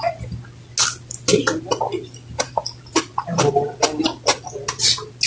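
Close-up eating sounds: chewing and lip smacks with many short, sharp mouth clicks, the sharpest about half a second in, and fingers picking at food on a wooden board.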